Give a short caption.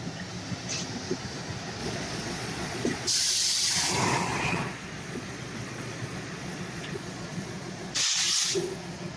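WDG3A diesel locomotive passing with its engine running, broken by three sudden bursts of loud hissing.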